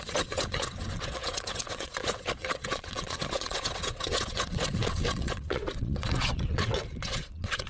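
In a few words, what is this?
cooking pot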